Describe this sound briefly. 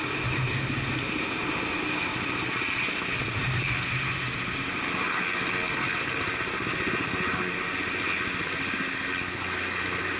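Sikorsky S-58 helicopter flying overhead and moving away.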